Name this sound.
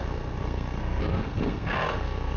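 breathing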